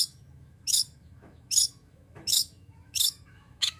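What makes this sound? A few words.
shrike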